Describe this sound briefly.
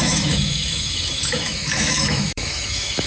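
Insects trilling steadily.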